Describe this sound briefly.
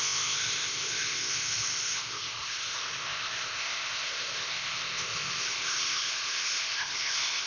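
Handheld electric power tool grinding and smoothing the rough boards of a wooden pallet.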